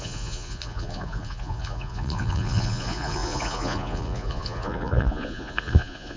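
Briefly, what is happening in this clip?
Underwater camera audio from a scuba dive: a steady hiss with gurgling bursts of a diver's exhaled bubbles, and scattered sharp clicks and knocks.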